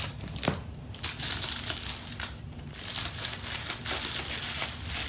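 Cats' claws scratching and rustling the fabric of a plush banana-shaped cat bed as the kittens scramble and paw at it. Two short sharp scrapes come about half a second and half a second in, then the rustling runs on almost without a break.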